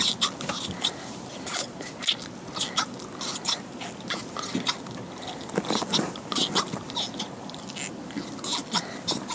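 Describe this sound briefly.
Scattered small clicks, taps and rustles inside a car cabin.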